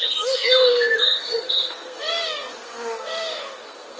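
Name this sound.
birds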